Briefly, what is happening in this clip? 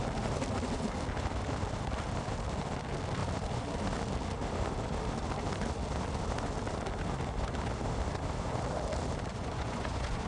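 Running noise of a moving passenger train heard from an open carriage window, with wind blowing over the microphone: a steady rumble and rush that does not let up.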